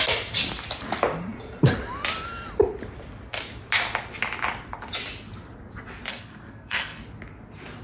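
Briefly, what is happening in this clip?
Two dogs tussling in a tug-of-war over a toy on a hardwood floor.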